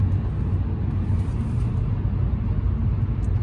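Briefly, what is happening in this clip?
Steady low rumble of road and engine noise inside the cabin of a 2010 Hyundai Sonata with the 3.3-litre V6, cruising on a highway.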